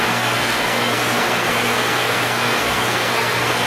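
Caliber .380 ACP hair clipper running with a steady, even hum while it trims the edge of a thick beard.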